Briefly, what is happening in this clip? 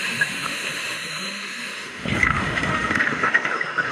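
Scuba regulator breathing underwater: hissing inhales and bubbling exhales that swell and ebb in several slow breath cycles.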